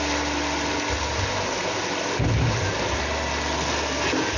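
Spaghetti and chicken masala frying in a pot, sizzling as a wooden spatula tosses the noodles, over a steady low hum. A louder clunk comes about two and a half seconds in.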